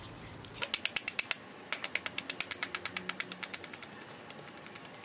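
Fingers tapping rapidly on the face and temples in a facial tapping massage, the long stiletto nails clicking sharply with each tap, about ten taps a second. A short run comes about a second in, then after a brief pause a longer run that fades out.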